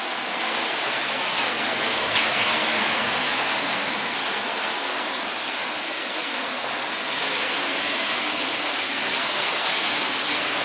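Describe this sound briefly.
Steady hiss of rushing water, swelling slightly and easing back over the half minute.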